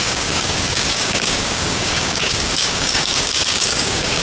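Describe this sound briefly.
A stack of 2011 Panini Golden Age trading cards being flipped through by hand, card after card slid off the front of the stack, making faint papery clicks and rustles over a steady hiss.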